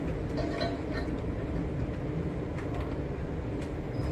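Heavy rain falling over the city: a steady low rushing noise with a few faint ticks.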